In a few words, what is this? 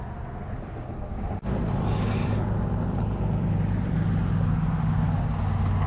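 engine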